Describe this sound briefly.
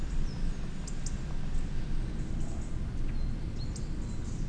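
Outdoor forest ambience: a steady low rumble throughout, with faint, scattered high chirps of small birds.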